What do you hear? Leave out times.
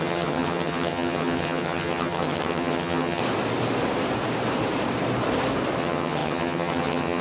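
Rain falling steadily in a dense hiss.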